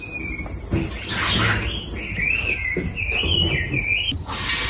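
A few light knocks of a glass vase being handled, with warbling high chirps for about two seconds. Water then starts running from a kitchen tap near the end, a steady hiss and the loudest sound.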